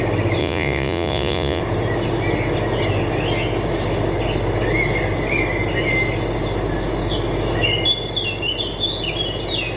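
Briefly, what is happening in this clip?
Small birds chirping in repeated bouts of quick, high twittering over a steady background hiss.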